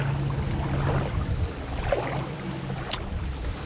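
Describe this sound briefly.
A kayak moving along shallow creek water, with soft water noise around the hull.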